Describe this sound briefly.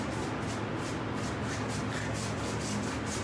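Paintbrush scrubbing and dabbing paint onto a textured, crumpled-paper-towel-and-Mod-Podge surface.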